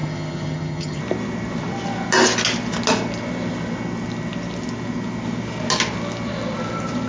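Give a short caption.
Metal serving spoon clinking and scraping against a stainless steel bowl and a ceramic plate as food is spooned out, in scattered separate knocks with quiet gaps between.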